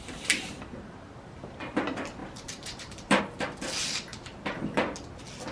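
Scattered clicks and knocks of hands working the fittings of a Redline Detection Smoke Pro smoke machine while hooking up its compressed-air line, with one short hissy burst about three and a half seconds in.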